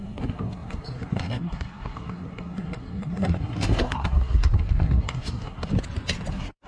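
Bicycle riding over brick paving: irregular clicking and rattling from the bike and camera, over wind buffeting the microphone, which is heaviest about three and a half to four and a half seconds in. The sound cuts out briefly near the end.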